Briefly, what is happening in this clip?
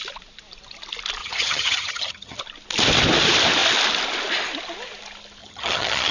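Water splashing around a swimmer.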